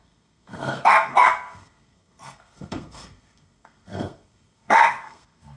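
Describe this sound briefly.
French bulldog barking in short, separate barks.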